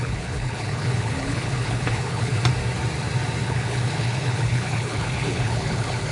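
Steady low hum and hiss of a running fan, with two light clicks of a metal slotted spatula against the frying pan about two and a half seconds in.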